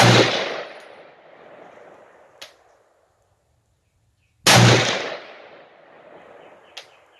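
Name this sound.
rifle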